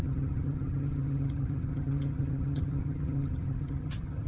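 Steady low motor hum with a throbbing rumble beneath it, under a few faint plastic clicks from a toy shotgun being worked into an action figure's hand.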